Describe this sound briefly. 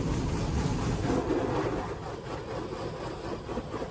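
Automatic tunnel car wash heard from inside the car's cabin: a steady low rumble with water and brushes working over the body.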